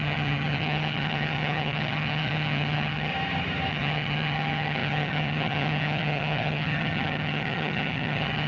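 Compact farm tractor engine running steadily and loudly under load while tilling a wet rice paddy with a rotary tiller, heard close up from a tractor's seat.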